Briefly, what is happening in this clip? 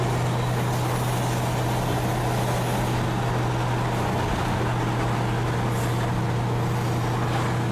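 Steady road noise and low drone of a car driving alongside a long covered-hopper freight train.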